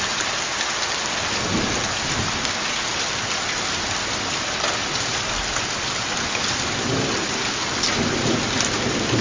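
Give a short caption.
Steady rain falling, an even hiss throughout.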